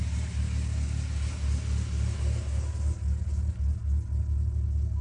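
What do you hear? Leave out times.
Freshly rebuilt Dodge Viper V10 engine idling steadily, a deep, even running note.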